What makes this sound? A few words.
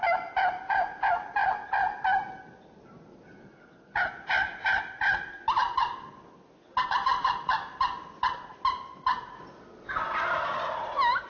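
turkey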